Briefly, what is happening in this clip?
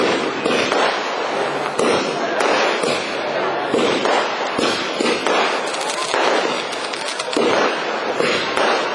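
Fireworks display.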